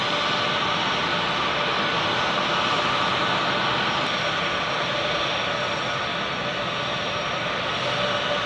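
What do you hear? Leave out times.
Pratt & Whitney F117 turbofan engines of C-17 Globemaster III transport jets running at taxi power: a steady rush with a whine of several held high tones.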